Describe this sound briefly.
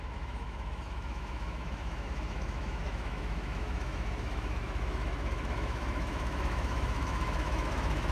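Small diesel locomotive running slowly into the station, its engine growing steadily louder as it draws near and passes close by. A thin, steady whine sits over a low rumble throughout.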